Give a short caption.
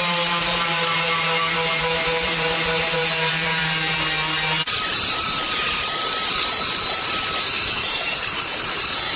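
Angle grinder grinding paint and metal off a car's steel door panel, running steadily.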